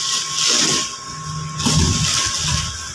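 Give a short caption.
Plastic bubble-wrap packaging rustling and crinkling in a series of short bursts as it is handled and pulled open.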